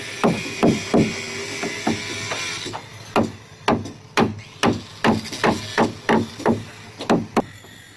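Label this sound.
hammer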